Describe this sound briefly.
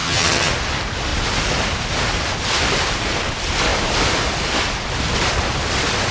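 Water rushing and splashing along the hull of a Westsail 32 sailboat heeled over under sail, with heavy wind buffeting on the microphone.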